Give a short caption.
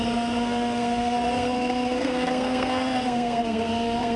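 Racing kart engine heard from a camera mounted on the kart.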